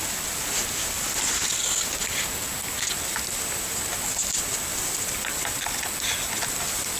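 A cat chewing and biting on a stick: faint, irregular clicks and crunches of teeth on the stick, with a sharper click about four and a half seconds in.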